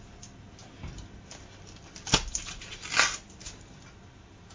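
Mostly near silence, with a sharp click a little past halfway and a short papery rustle about a second later, as tags and packaging are pulled off.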